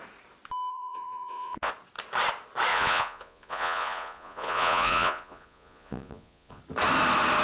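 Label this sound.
cordless drill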